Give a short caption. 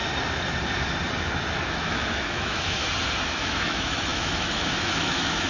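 Three-engine wide-body cargo jet taking off: a steady jet-engine roar at takeoff thrust through the takeoff roll and liftoff.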